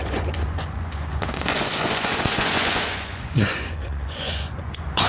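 Category 1 crackling fireworks going off on the ground. Scattered sharp cracks build into about a second and a half of dense crackling, followed by a few louder separate pops.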